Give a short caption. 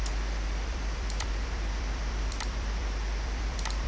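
Computer mouse clicks: several faint, scattered single clicks, some in quick pairs, over a steady low electrical hum.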